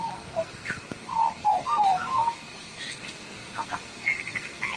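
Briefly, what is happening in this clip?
Australian magpie singing a string of short chirps and warbled, pitch-bending notes as part of its mimicry of other animals.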